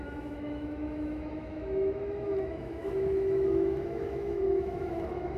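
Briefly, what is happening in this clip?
Electric commuter train in motion, heard from inside the carriage: the traction motors' whine rises steadily in pitch as the train gathers speed, over a low rolling rumble.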